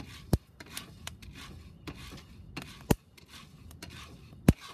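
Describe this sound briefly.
Coffee beans roasting in a round cast-iron pot, stirred with a wooden spoon: the beans rattle and scrape against the iron.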